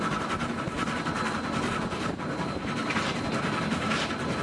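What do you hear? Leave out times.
Vehicle driving along a gravel track, heard through an open door: a steady engine drone and road noise with constant rattling and clicking.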